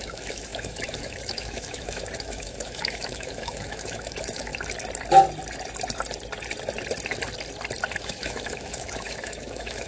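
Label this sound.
sluice water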